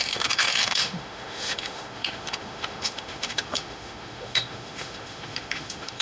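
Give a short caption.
Eating at a seafood hotpot: a scatter of light clicks and clatters from chopsticks, shells and bowls.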